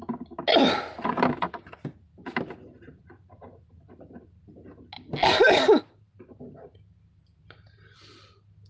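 A person coughing: one cough about half a second in, then a short run of coughs around five and a half seconds in, with faint clicks and rustles between.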